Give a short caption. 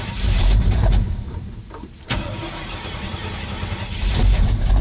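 1979 Jeep J10's AMC 360 V8 on dual straight pipes, heard from inside the cab, being hard to start while warm.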